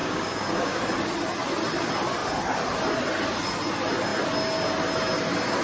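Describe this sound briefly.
Kmart 2000 W canister vacuum cleaner running steadily, its floor head pushed over a shaggy rug: a loud, even rush of air with a mid-pitched hum that fades in and out and a faint high whine.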